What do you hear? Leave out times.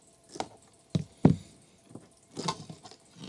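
Handling noises of wiring being worked on: small clicks, taps and rustles of wire crimp connectors and a plastic detector housing being handled, and small parts being set down.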